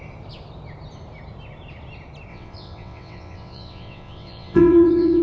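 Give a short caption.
Songbirds chirping over a steady outdoor hiss.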